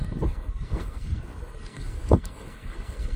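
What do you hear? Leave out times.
Phone microphone muffled against a fabric hoodie: irregular rubbing and handling noise, with wind on the microphone.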